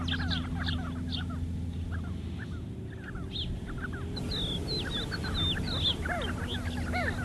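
A flock of sandgrouse calling: many short, quick chirping calls overlapping throughout, over a steady low hum.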